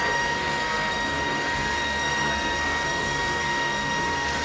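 C-130J Super Hercules Rolls-Royce AE 2100 turboprop engines running while the aircraft taxis: a steady rushing noise with a high, even whine, whose lower tone drops away near the end.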